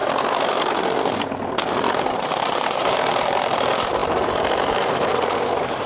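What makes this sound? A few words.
skateboard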